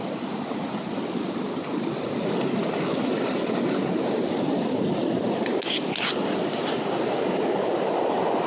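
Ocean surf breaking on a sandy beach, a steady rushing noise. Two sharp clicks come close together about five and a half seconds in.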